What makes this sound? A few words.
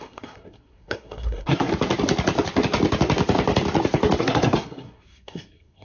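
plastic container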